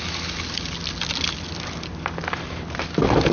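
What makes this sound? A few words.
birdseed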